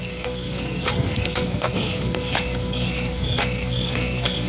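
Crickets chirping steadily in short, regular pulses, with scattered sharp clicks, and a man's brief low vocal sound near the end.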